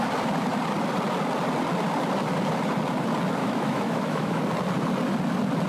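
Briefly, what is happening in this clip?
Two home-built gas-turbine jet engines on a Mini running steadily with the car standing still: a loud, even rush with a faint high whine.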